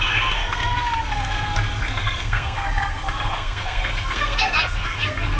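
Indistinct voices of players and spectators calling out across a softball field, with drawn-out, rising and falling calls, over a steady low rumble.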